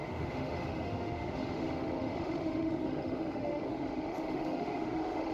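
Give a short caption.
Thomson–East Coast Line metro train running through a tunnel, heard from inside: a steady rumble of wheels on rail with a sustained drone from the running gear.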